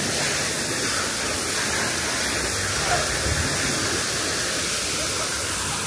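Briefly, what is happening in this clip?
Steady rush of water flowing down the water slide lanes and runout.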